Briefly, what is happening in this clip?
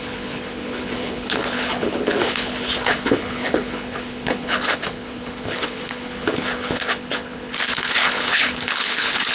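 Cellophane flower-bouquet wrapping crinkling and crackling as a sheepskin boot presses and crushes the bouquets.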